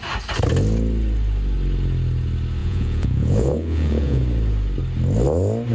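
A 9th-gen Honda Civic Si's 2.4 L K24 four-cylinder, breathing through a Full-Race catback and a Skunk2 catless downpipe, is started at the tailpipe. The starter cranks and the engine catches under half a second in, flaring and then settling to idle. The throttle is then blipped twice, the exhaust note rising and falling each time.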